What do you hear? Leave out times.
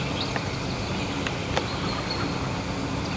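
Woodland ambience with faint, scattered bird calls.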